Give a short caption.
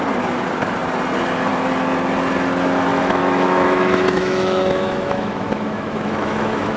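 BMW E36 race car's inline-six engine heard from inside the cabin, pulling hard and rising in pitch through the gears, dropping at each upshift.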